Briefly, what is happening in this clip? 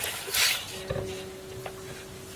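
An Eickhorn GEK knife in its leather sheath knocks sharply on a wooden cutting board. Rubbing, scraping and a few clicks follow as the sheath is handled and the blade is drawn.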